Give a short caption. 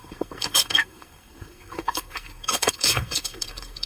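Scattered light clicks and knocks of hand tools and wood being handled.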